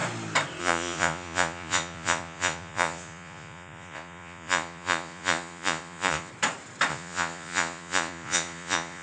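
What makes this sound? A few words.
hammer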